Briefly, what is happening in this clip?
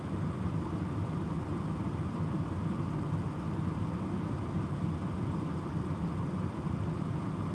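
Steady low road and engine rumble inside a moving car's cabin.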